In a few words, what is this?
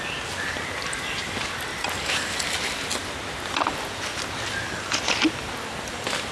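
pouring liquid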